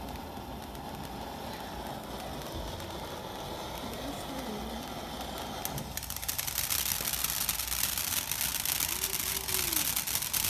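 A ground fountain firework sprays sparks with a steady hiss. About five and a half seconds in it breaks into a louder, dense crackling of rapid pops that carries on through the rest.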